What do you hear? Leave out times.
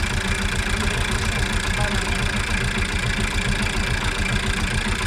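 Farm tractor's diesel engine idling steadily, with an even, fast low throb.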